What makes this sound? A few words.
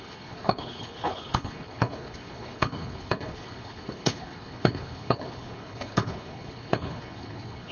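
cleaver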